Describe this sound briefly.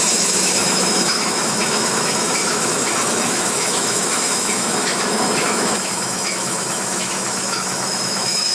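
A metal pan spinning on a lathe while a hand-held cutting tool is pressed against it, a continuous scraping and shaving of metal as curls of swarf come off. The tone and level shift abruptly several times.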